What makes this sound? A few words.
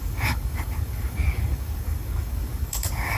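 computer mouse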